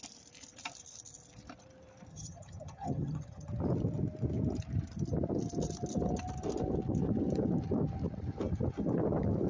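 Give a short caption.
A motor vehicle going by outdoors.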